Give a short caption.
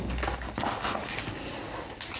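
Utility knife cutting through packing tape along a cardboard box's seam.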